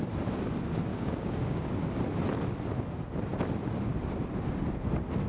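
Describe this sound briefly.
Strong wind buffeting the microphone: a loud, steady rumble with no break.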